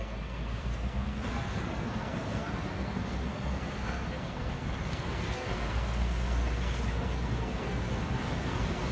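Busy city-street traffic: a steady noise of passing road vehicles with a deep engine rumble that swells from about five and a half seconds in, as a heavy vehicle goes by.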